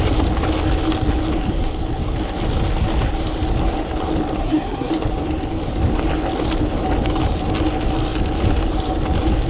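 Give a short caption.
Wind buffeting a bike-mounted camera's microphone over the steady rumble and hum of a gravel bike rolling along.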